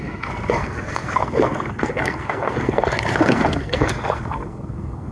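A hooked fish splashing and thrashing at the water's surface while it is fought on the line: a run of irregular splashes that dies down about three and a half seconds in.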